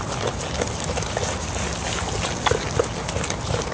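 A black-faced sheep eating morning glory vines: scattered crisp clicks and rustles as it pulls at and chews the leaves.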